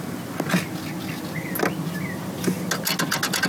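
Portable 12-volt compressor fridge humming faintly with its compressor running, while its wire basket is handled: a couple of single clicks, then a quick rattling run of about eight clicks near the end.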